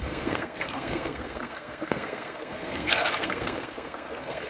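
A small stream trickling, with rustling close to the microphone that swells about two and a half seconds in.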